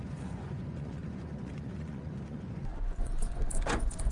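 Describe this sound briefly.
Car road noise, a steady low rumble while driving.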